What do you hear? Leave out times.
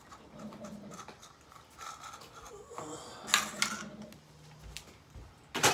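Several cats eating wet food from tins and bowls on a tile floor: a steady jumble of wet chewing and licking, with a few louder knocks and clatters of the tins and bowls.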